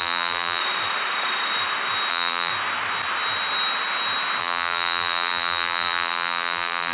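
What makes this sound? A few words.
insect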